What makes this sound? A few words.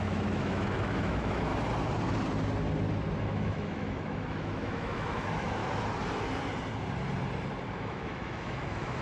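fire truck siren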